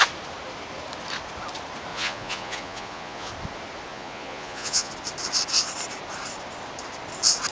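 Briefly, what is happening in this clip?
A puppy's claws clicking and tapping irregularly on stone paving slabs as it walks about.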